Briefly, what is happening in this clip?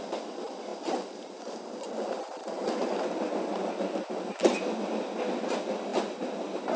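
Scattered computer keyboard and mouse clicks over a steady hiss of room and microphone noise.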